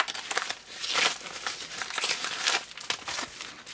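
A yellow padded mailer and the plastic bag inside it crinkling and rustling in irregular bursts as they are handled.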